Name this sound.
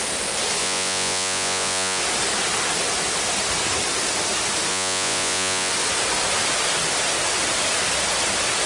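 stream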